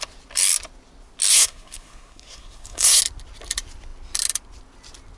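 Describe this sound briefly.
Hand socket ratchet turning the top-mount nut on a front suspension strut: about eight short bursts of rapid clicking as the handle swings back, with pauses between. The nut is being run down to secure the strut's top mount over the newly fitted coil spring.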